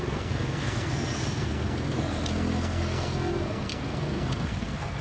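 Street traffic: a motor vehicle's engine running close by, a low hum that swells about two seconds in and eases off after about four seconds. A couple of sharp clicks sound over it.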